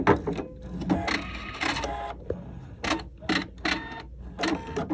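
Husqvarna Viking sewing machine stopping and cutting its thread: a brief mechanical whirr between about one and two seconds in, among a string of sharp clicks.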